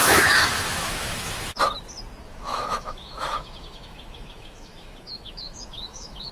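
A rushing noise with a few sharp knocks fades and cuts off abruptly about a second in. Then a quiet anime soundtrack follows: a few short breaths or gasps, and small birds chirping in many quick high notes.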